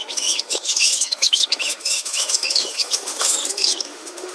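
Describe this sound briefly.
Girls' voices played back fast-forwarded, pitched up into rapid, high chipmunk-like chatter and squeaks.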